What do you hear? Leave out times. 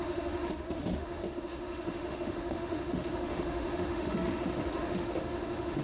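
Scattered light metallic clicks and taps, about ten, from a wrench and screwdriver working the rocker-arm adjusting screws of a Mitsubishi L300 4D56 diesel during a valve clearance adjustment. A steady mechanical hum runs underneath throughout and is the loudest sound.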